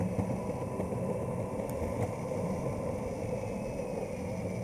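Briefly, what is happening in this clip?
Boosted electric skateboard rolling over pavement, its wheels rumbling and its motor whining steadily, the pitch drifting slowly up and down with speed.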